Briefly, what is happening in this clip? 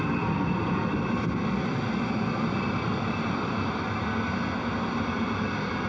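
Steady hum and hiss of the space station's cabin ventilation fans and equipment.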